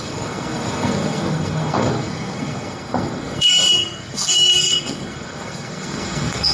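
Two short vehicle-horn blasts, each about half a second, about three and a half seconds in and the loudest thing heard. Around them are a few single knocks and a steady background of outdoor noise.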